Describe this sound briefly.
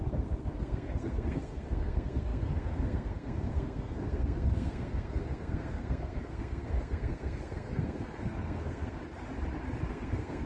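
Outdoor city ambience heard while walking: a steady low rumble, with passers-by talking faintly here and there.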